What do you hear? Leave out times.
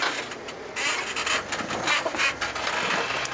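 Jeep JK crawling through brush and rock, with irregular scraping and crackling as branches and rock rub against the vehicle.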